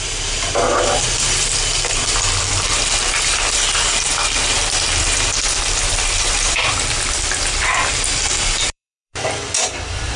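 Chicken spring rolls (lumpiang shanghai) deep-frying in hot oil in a wok, a steady sizzle and bubbling, with a few sharp clicks of a metal turner against the pan. The sound cuts out briefly about nine seconds in.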